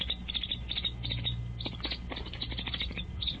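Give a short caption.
Bald eaglet calling.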